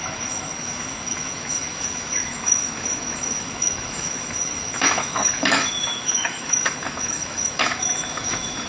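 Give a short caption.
Small metal clicks from a Gerber Curve keychain multi-tool being handled, its stainless tools folding and locking.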